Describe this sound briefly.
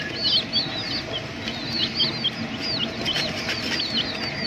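Many baby chicks peeping continuously.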